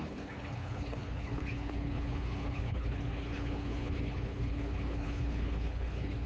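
Steady outdoor ambience: a low rumble and hiss with a faint steady hum under it, and a couple of faint high chirps about one and a half seconds in.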